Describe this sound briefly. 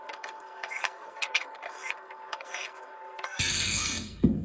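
Makita 18 V cordless drill running in two short bursts while drilling small holes in thin plywood.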